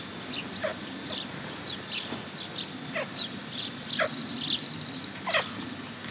SBG, El Pujol - Tarde
Aves, ranas, el viento y como contrapunto, el sonido contínuo del motor de la bomba de agua en la balsa.